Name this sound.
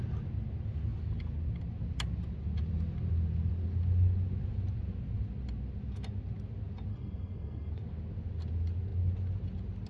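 Allen wrench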